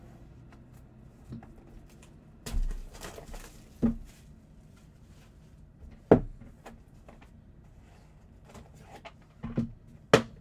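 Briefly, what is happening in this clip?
Packaging and a clear plastic trading-card case handled on a table.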